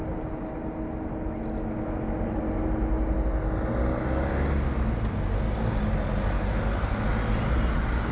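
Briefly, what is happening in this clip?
City street traffic.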